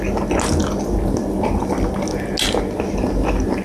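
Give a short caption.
Close-miked eating by hand: wet chewing and lip smacking of rice and fish curry.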